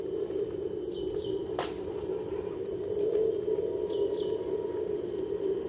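Tropical forest ambience: a steady insect drone with thin high whines, two quick pairs of bird chirps, and a single sharp click about one and a half seconds in.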